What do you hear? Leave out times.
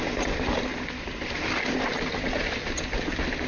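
Yeti SB100 full-suspension mountain bike ridden on a dirt trail: a steady rumble of tyres on the ground, with the bike rattling and knocking over rough spots.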